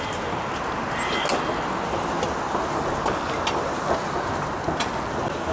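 Street ambience in a busy city square: a steady hum of traffic, with a sharp click about one and a half seconds in and a few fainter knocks after it.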